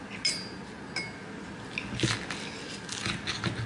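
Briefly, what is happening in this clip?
Kitchen knife cutting through a crisp pan-fried celery-leaf pancake: faint crunching, with a few sharp taps of the blade on the plate, one or two with a brief ring.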